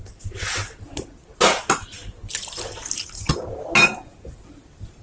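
Gram flour (besan) being mixed by hand with liquid into a wet batter in a stainless steel bowl: irregular rubbing, scraping and squelching. One loud sharp clink against the steel bowl, ringing briefly, a little after three and a half seconds in.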